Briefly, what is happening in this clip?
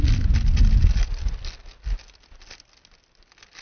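Plastic food wrapper crinkling in the hands and being torn open.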